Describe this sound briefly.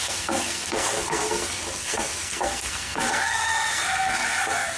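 Wooden spatula stirring and scraping mashed potato and onion masala around a nonstick kadai in irregular strokes, over a low sizzle of frying in oil.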